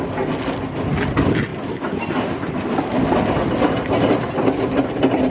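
Wire shopping trolley rattling steadily as it is pushed across asphalt.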